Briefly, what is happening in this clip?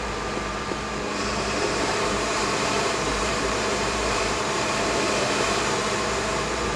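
Caterpillar D6K crawler dozer running under load as it pushes dirt with its blade.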